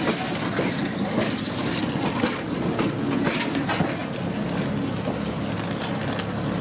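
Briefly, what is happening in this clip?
A tram passing close by, its wheels clunking and rattling over worn, uneven track: a continuous rumble broken by many repeated knocks. The clunks are the sign of badly worn track with poorly joined rail sections.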